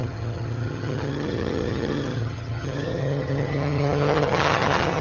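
Snowmobile engine running under throttle; its pitch sags twice and then climbs steadily as the sled accelerates. A rushing hiss builds near the end.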